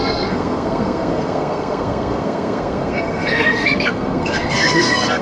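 Waves breaking on the beach in a steady wash of surf. A small child squeals twice, high-pitched and wavering, a little past the middle.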